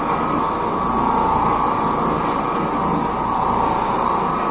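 Oreck Orbiter orbital floor machine running steadily, its motor droning as the damp bonnet pad scrubs a pre-sprayed carpet.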